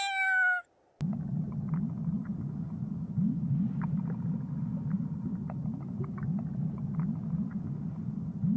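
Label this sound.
cat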